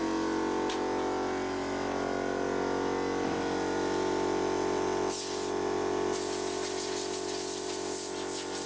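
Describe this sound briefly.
Small portable air compressor running steadily while compressed air hisses from a blow gun on a coiled air hose, blowing out a metal toolbox.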